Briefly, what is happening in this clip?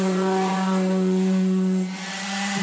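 Electric orbital sheet sander running steadily as it sands varnish and epoxy residue off the top edge of a wooden canoe hull.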